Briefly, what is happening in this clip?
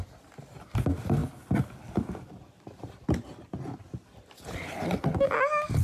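An animal scuffling and knocking about.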